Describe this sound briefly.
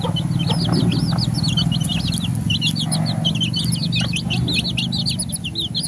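A flock of desi chicks peeping continuously, many short high cheeps overlapping, with a lower clucking now and then and scattered sharp taps.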